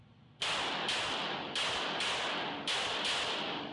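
STI 2011 pistol in .40 S&W firing about six shots in quick succession, roughly half a second apart, each shot echoing heavily off the concrete walls of an indoor range bay. The sound cuts off suddenly just before the end.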